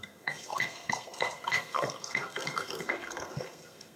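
White wine poured from a bottle into a wine glass: faint, uneven glugs and trickling of liquid filling the glass.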